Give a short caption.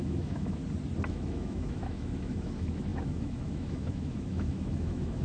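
A car driving, heard from a camera mounted on the car: a steady low rumble of engine and road noise.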